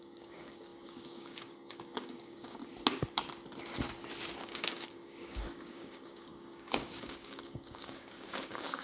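Thin plastic shrink-wrap being torn and peeled off a laptop box: faint, irregular crinkling and tearing with a few sharp crackles.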